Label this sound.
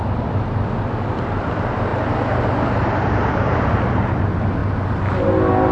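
crossing bell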